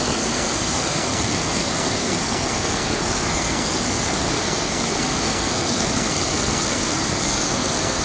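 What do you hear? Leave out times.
Waterfall with several streams of water pouring down: a steady, even rush of falling water.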